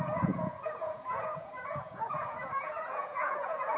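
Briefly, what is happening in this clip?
Many dogs barking and yapping at once in the distance, a continuous overlapping chorus of short calls that never lets up.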